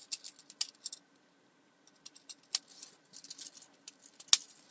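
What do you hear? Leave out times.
Plastic parts of a Mega Cyborg Hand hydraulic robot hand kit clicking and rattling as they are handled and fitted together: scattered sharp clicks.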